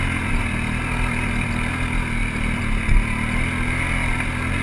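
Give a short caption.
ATV engine running steadily under load on a rocky uphill trail, its pitch rising and falling a little with the throttle. A few sharp knocks stand out now and then.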